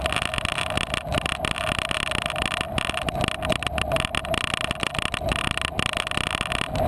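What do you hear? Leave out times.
Bicycle ridden over a rough grass-and-dirt trail: steady tyre and wind rumble with constant small knocks and rattles from the bumpy ground, picked up by a camera mounted on the bike.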